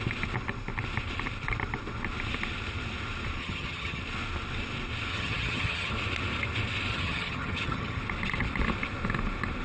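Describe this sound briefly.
Wind rushing over a helmet camera's microphone and the steady roar of downhill skateboard wheels rolling on asphalt at speed.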